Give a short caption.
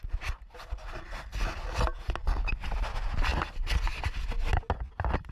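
Scraping, rustling and knocking of uniform fabric and gear rubbing against a body-worn camera's microphone, with irregular clicks and bursts of low rumble as the wearer moves.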